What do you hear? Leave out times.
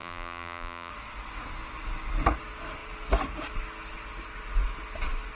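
John Deere 1023E compact tractor's three-cylinder diesel engine idling steadily.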